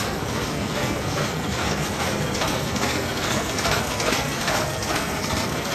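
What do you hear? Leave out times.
Square-bottom paper bag making machine (A400, twisted/flat handle type) running at steady production speed: a continuous, dense clatter of many fast mechanical clicks over a low machine drone.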